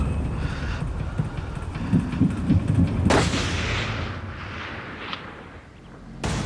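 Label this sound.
gunshot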